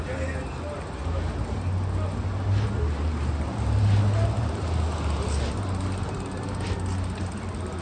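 City street ambience: a low rumble of road traffic, loudest about halfway through, with faint voices of people nearby.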